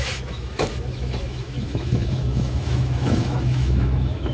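Steady low hum of a running vehicle, with one sharp click about a second in.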